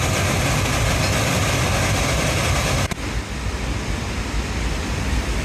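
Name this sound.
waterfall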